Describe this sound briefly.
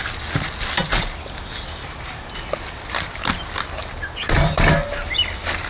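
Filleting knife cutting a tautog on a wooden picnic table, knocking against the boards.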